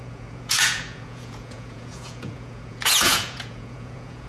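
Two sharp mechanical clicks about two and a half seconds apart, the second louder, from a cordless 23-gauge pin nailer being worked while it is loaded with nails and tried.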